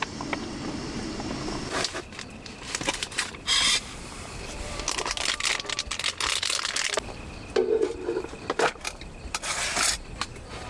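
Camp cookware and food being handled: scattered small clicks, knocks and scrapes, with two short rustling bursts, about three seconds in and again near the end.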